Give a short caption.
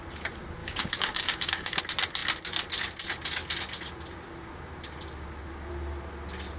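Aerosol spray-paint can being shaken.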